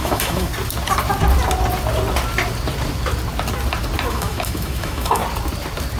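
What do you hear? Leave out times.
A flock of chickens clucking while they feed, with a few louder calls.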